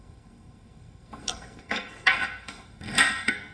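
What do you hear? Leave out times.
Small metal hardware clinking as toilet tank bolts, washers and nuts are handled and a nut is threaded onto a bolt by hand.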